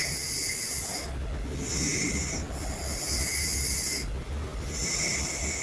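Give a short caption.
A spoon stirring chicken breast pieces through thick masala paste in a nonstick pan.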